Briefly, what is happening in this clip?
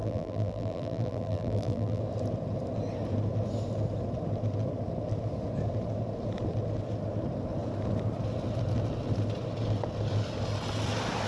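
Wind rushing over the microphone of a handlebar-mounted camera, with tyre noise from a cyclocross bike rolling on a wet road at about 15 mph.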